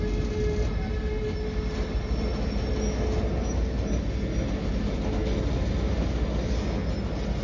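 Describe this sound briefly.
Freight cars, open-top gondolas, rolling slowly along the track with a steady low rumble of wheels on rail.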